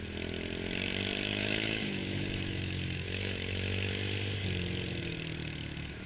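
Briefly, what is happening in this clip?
Kawasaki KSR motorcycle engine heard from the rider's seat, its pitch rising and falling again and again as it speeds up and slows down. Wind rushes over the microphone.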